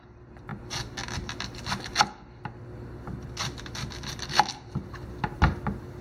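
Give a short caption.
Short Mora knife slicing patty pan squash on a wooden cutting board: irregular sharp knocks as the blade cuts through and strikes the board, with scraping between. The short blade is working hard through the firm squash. A faint steady hum underneath.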